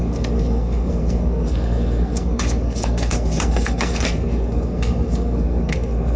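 Tarot cards being handled and drawn from the deck: a quick run of crisp card flicks and slaps about two and a half to four and a half seconds in, over a low steady hum.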